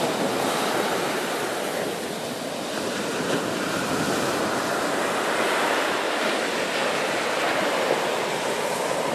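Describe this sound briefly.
Ocean surf breaking and washing up on the beach, a steady rushing wash.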